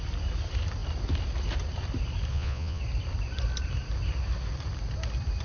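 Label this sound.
ambience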